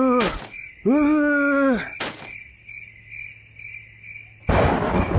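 Crickets chirping steadily while a man strains twice in long, rising-then-falling grunts as he pushes a car. About four and a half seconds in, heavy rain suddenly starts pouring.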